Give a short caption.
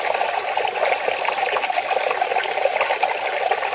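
Shallow forest stream trickling steadily over rocks.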